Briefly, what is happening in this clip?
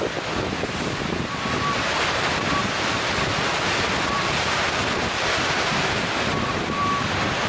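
Wind buffeting the microphone over rough, breaking waves.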